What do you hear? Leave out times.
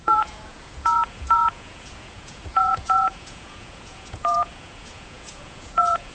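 Touch-tone telephone keypad: eight short dual-tone beeps, one per key press, keyed in at an uneven pace as an ID number is entered into an automated phone menu.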